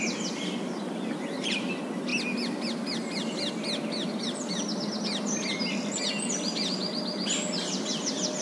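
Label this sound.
parakeet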